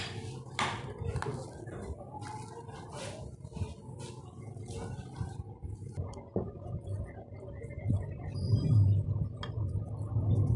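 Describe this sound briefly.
Metal spoon clinking and scraping against a glass mixing bowl while stirring thick mashed cassava.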